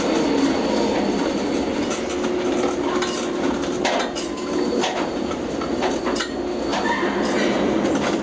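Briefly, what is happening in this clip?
Ship-to-shore container crane's trolley and hoist machinery running, heard from inside the operator's cab as the spreader travels out over the ship and is lowered into the hold: a steady mechanical rumble and rattle with many clicks and a few brief squealing tones.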